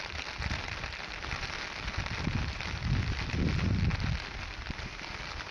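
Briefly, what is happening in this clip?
Rain falling steadily on shallow floodwater, with a boot kicking and sloshing through the water.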